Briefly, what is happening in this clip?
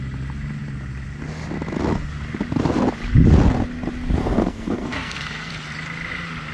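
Ski-Doo Skandic 900 ACE snowmobile, a three-cylinder four-stroke, idling steadily.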